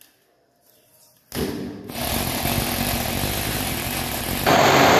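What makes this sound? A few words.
electric drill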